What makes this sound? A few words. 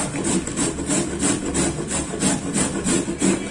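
box grater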